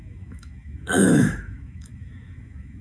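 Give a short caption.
A man sighing.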